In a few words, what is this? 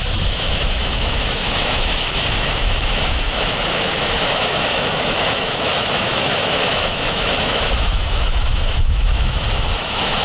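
firework fountain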